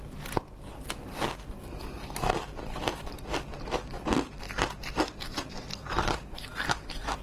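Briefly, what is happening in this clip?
Hard frozen shaved ice being bitten and chewed: a dense, irregular run of crisp crunches and crackles.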